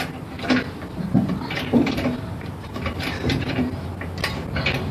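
Hydraulic floor jack being pumped by its handle to lift the truck's rear axle: a series of light clicks and clanks, about two a second.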